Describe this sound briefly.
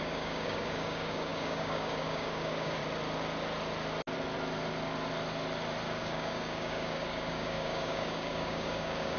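A small engine or motor runs steadily with a constant mechanical drone.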